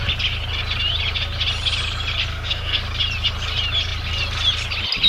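Many small birds chirping in a busy, continuous chorus of short, quick notes, over a steady low hum that cuts off about five seconds in.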